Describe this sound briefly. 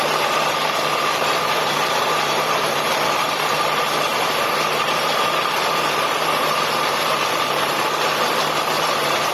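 Borewell drilling rig running loud and steady, an even engine drone with a constant whine on top.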